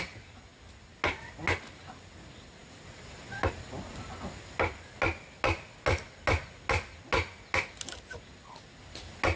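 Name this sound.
wood striking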